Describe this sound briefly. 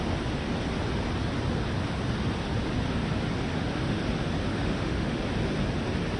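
Steady, even rush of a fast-flowing stream.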